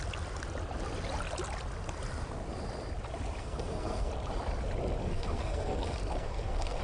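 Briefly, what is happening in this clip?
Shoreline water sloshing and splashing, with wind rumbling on the microphone.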